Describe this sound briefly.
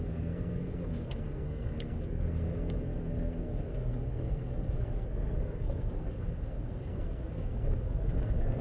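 Vehicle interior sound while driving on a dirt road: steady engine and tyre rumble.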